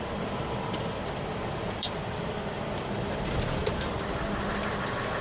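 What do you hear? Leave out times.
Inside the cab of a Scania R580 truck under way: a steady drone of engine and road noise with faint steady tones.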